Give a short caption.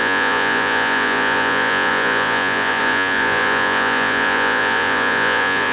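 Electric motor and pusher propeller of an EasyStar RC plane running steadily in flight, picked up by the onboard microphone: an even buzzing whine over a steady hiss.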